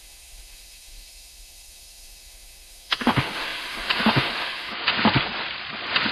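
Water sounds: a faint steady fizzing hiss, then about halfway through a louder rush of splashing and sloshing, broken by irregular sharp splashes.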